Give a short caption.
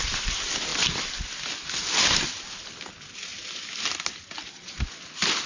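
Irregular rustling and crunching of plant material.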